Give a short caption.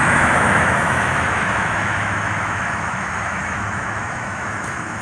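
Jet aircraft passing high overhead, its broad rushing noise fading away steadily.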